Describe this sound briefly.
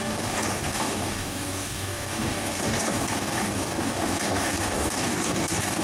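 Caterpillar 329D excavator running with a screening bucket turning on its arm, sifting soil, with a steady rattle and clatter of earth and stones falling through.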